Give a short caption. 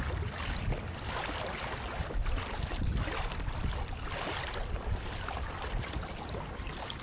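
Kayak paddle strokes dipping and splashing in calm water.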